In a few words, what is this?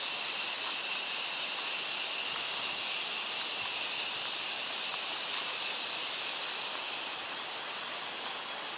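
insects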